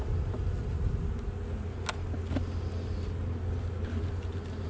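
Honeybees buzzing steadily around an opened nuc box, with two sharp wooden clicks about two seconds in as the frames are handled.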